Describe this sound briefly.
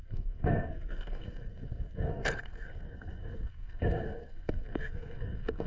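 Water sloshing and gurgling, with many sharp knocks and splashes scattered throughout over a steady low rumble.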